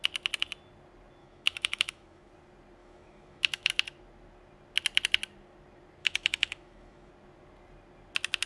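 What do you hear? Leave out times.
Geonworks Frog mechanical keyboard with lubed TTC Flaming Snow linear switches on an aluminum plate and CRP Desko keycaps.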